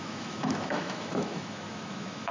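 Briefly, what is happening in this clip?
Magic mirror skin analyzer's camera taking the face photos.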